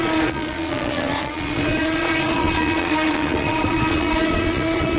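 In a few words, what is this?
string trimmer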